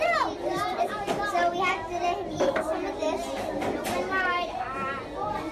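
Young children's voices chattering and vocalising in play, with no clear words.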